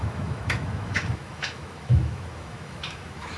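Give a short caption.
Caulking gun clicking at irregular intervals as its trigger is squeezed to lay dabs of silicone along a timber batten. A few dull knocks come in between the clicks.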